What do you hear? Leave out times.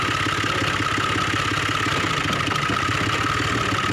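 An engine running steadily at an even speed, with no change in pitch or level.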